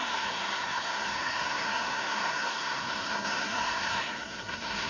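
Handheld MAPP gas torch flame hissing steadily while it keeps the silver in the crucible molten during the pour, dipping briefly a little after four seconds.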